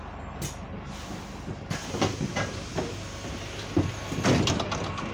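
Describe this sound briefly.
Lower-deck interior sound of a London bus on the move.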